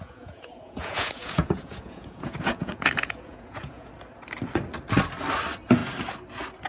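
Handling noise from plastic bottles and a plastic bowl being picked up and moved: irregular scrapes, knocks and rustles, with a few sharper clicks.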